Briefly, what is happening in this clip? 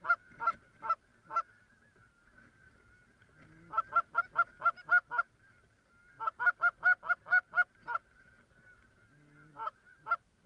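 Canada geese honking.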